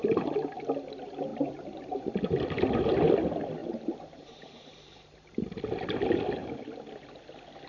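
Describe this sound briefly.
Scuba diver breathing through a regulator underwater.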